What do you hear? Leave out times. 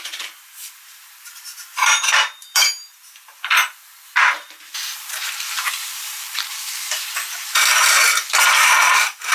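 Hand-cranked metal meat grinder grinding silicone pop-it toy and being handled, with metal clinks and scrapes from its parts.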